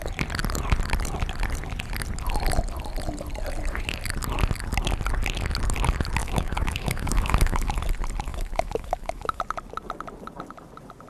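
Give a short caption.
ASMR mouth sounds made close to a 3D microphone: a dense run of wet clicks, smacks and squelching tongue and lip noises.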